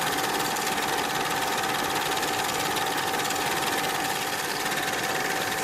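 Film projector running: a steady mechanical whir with a fast, even clatter and a constant hum, with no game sound.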